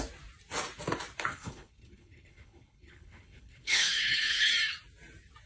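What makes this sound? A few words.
kitten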